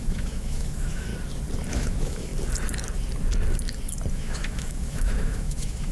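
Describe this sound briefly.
Close-miked chewing of a sticky chunk of honeycomb.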